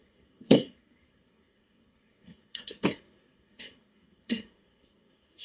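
Plastic hood vent (heat extractor) being popped out of a 2019 Mustang GT hood: a string of sharp, uneven clicks and snaps, loudest about a second in and about three seconds in.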